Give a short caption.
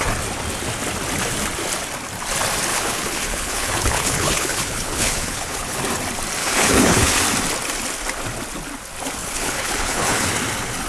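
Sea swell surging and washing against shoreline rocks in repeated waves, with wind buffeting the microphone.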